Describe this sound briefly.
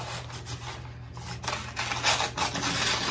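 Scissors cutting through kraft paper from a roll, in irregular rasping strokes mixed with the rustle of the stiff paper being handled.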